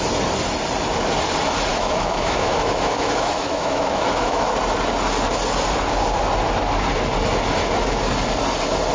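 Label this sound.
freight train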